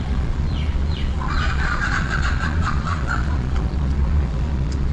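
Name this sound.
bird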